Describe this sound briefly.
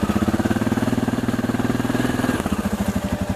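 Suzuki KingQuad ATV's single-cylinder engine running under load, its revs rising and falling again and again as it pulls through deep mud ruts.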